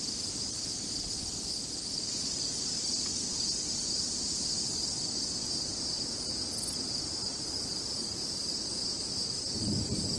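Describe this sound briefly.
Steady, high, finely pulsing insect chorus of late-summer crickets and katydids.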